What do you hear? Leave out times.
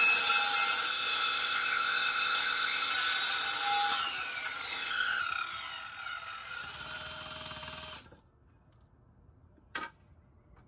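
Electric power saw cutting wood.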